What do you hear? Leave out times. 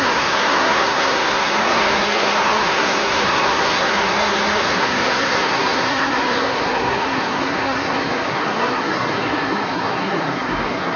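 John Deere 4960's turbocharged six-cylinder diesel running hard under load as it pulls a weight-transfer sled.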